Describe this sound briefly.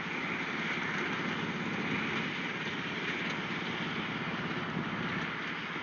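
John Deere 9460R tractor's diesel engine running steadily under load, pulling a Bunning manure spreader that is throwing out chicken litter.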